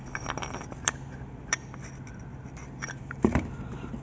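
Light clicks and scrapes of plastic actuator gears being handled against the metal housing of a VGT turbo actuator, a few scattered taps with a short cluster of knocks near the end.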